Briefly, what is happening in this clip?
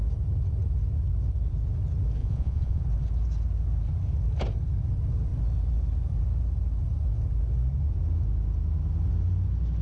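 OBS pickup truck's engine and exhaust heard from inside the cab while driving, a loud, steady low rumble.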